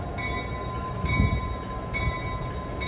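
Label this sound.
diesel locomotive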